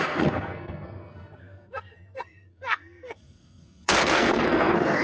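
Two rifle shots fired in a small room, each kicking the shooter back. The first comes right at the start with a long echoing tail; the second, about three and a half seconds in, stays loud for over a second with voices shouting over it.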